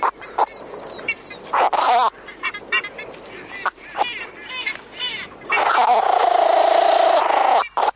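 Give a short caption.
Ibises calling, in two recordings. First comes a series of short, fairly faint calls repeated at an uneven pace.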